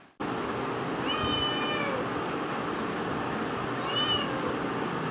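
A young cat meowing twice over a steady background hiss: a level call lasting about a second, then a shorter rising-and-falling one about two seconds later. The sound drops out briefly just before the first call.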